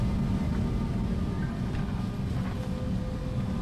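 Steady low rumble of an Airbus A340-300 cabin at the gate during boarding, with a few faint clicks and knocks.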